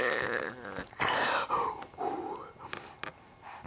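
Baby of about seven months making excited, breathy squeals and laugh-like vocal noises, loudest at the start, then a few shorter bursts that trail off.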